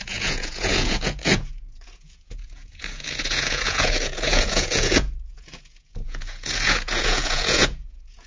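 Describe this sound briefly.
Velcro hook-and-loop patches peeled off one after another.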